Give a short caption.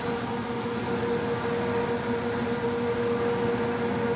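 Apex 2037M-DSS three-head deburring machine running steadily, its abrasive belt and rotating disc heads grinding slag and dross off a flame-cut steel plate. It makes a steady mechanical hum with a constant high whine.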